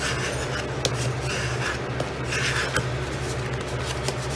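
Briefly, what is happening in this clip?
Green cardstock being folded and creased back and forth by hand along a score line: soft, irregular paper rubbing and rustling.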